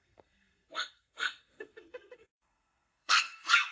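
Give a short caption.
Small Chihuahua barking in sharp single yaps, some in quick pairs.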